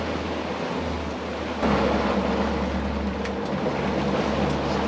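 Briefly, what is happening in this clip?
Twin Mercury Verado 250 hp V8 outboards running at trolling speed, with the wake's water rushing and wind on the microphone.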